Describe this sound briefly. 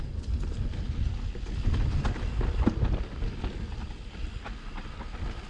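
Electric mountain bike (Specialized Turbo Levo) riding down a rough dirt trail: a steady low rumble of tyres and wind, with frequent short clatters and knocks as the bike rattles over rocks and roots.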